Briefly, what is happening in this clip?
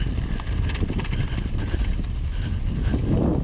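Mountain bike ridden fast down a gravel trail: wind buffets the helmet-mounted camera's microphone while the tyres crunch over the loose surface.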